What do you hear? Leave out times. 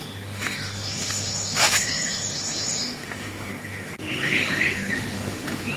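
Birds calling in a tropical garden.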